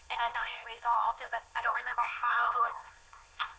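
A person talking over a conference-call line, the voice thin and phone-like.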